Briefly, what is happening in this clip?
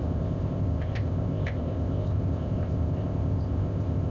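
Cabin noise inside a moving passenger train: a steady low hum over a constant rumble of running gear, with indistinct voices faintly in the background.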